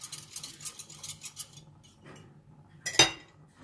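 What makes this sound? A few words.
spoon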